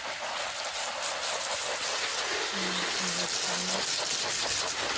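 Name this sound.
water spray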